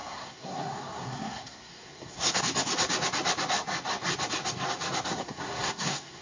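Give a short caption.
Soft pastel stick scribbling on sand-grain pastel paper: a few light scrapes.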